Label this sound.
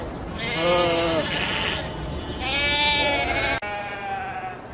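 sheep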